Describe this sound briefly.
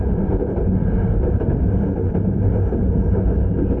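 Hankyu 9300 series electric train heard from inside the car, running at speed: a steady rumble of wheels on rail and car-body noise.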